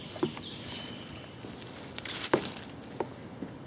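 Rustling with a few light clicks and knocks as a hand handles the nylon tie-down strap and the bamboo strapped to the back of a dirt bike. The loudest rustle comes about two and a half seconds in.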